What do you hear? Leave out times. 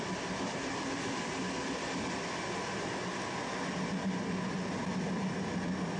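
Passenger train running along the line, a steady rumble of wheels on rails and running gear heard from the driver's cab.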